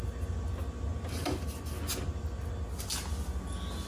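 A steady low hum with a few light clicks and knocks; the sharpest, a clink, comes about one and a half seconds in and another about three seconds in.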